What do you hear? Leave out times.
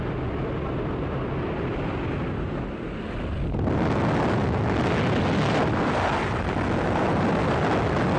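Small propeller plane's engine droning steadily inside the cabin.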